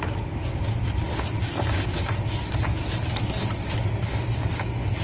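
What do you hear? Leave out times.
A stack of polymer banknotes being shuffled and handled by hand, giving a steady string of light crinkles and clicks.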